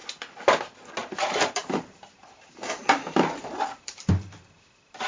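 Clear unpainted polycarbonate RC car body shell being handled and fitted over the buggy's roll cage: crackling, flexing plastic with light clattering, and a dull thump about three and a half seconds in.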